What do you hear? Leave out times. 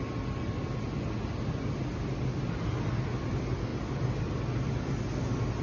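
SCM Record 132 CNC machining centre running: a steady low hum with a faint whine that comes and goes.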